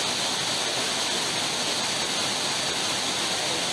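Waterfall cascading over boulders: a steady rush of falling water.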